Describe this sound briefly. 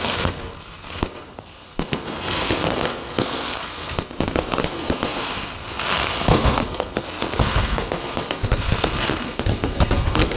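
Aerial fireworks display: shells bursting in rapid, overlapping bangs mixed with crackling stars.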